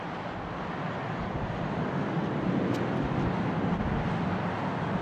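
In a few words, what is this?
jet airliner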